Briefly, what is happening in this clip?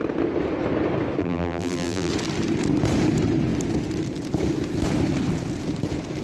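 Dense, continuous fireworks and firecrackers going off all around: a steady rattle of overlapping bangs and crackling. Several louder single reports stand out through it.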